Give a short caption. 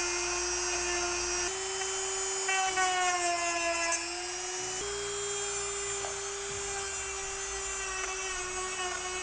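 Handheld electric rotary tool running at high speed with a steady whine, its bit grinding loose, frayed page edges inside a book's cut-out cavity.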